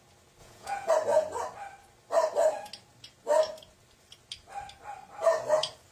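A dog barking repeatedly, about half a dozen short barks spread over a few seconds.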